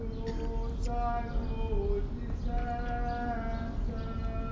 Matriz - Ponta Delgada - Romeiros
The Romeiros (Pilgrims) is a traditional spiritual ritual during lent in the island of São Miguel, Azores. This group arrived at the church Matriz around 1 pm when I was drinking my coffee in a café nearby. I've immediately grabbed my pocket size Tascam DR-05 and started recording them while they were singing at the church door. Then I followed them inside the where they prayed for a few minutes before departing for a long walk to some other part of the island.
Ponta Delgada, Portugal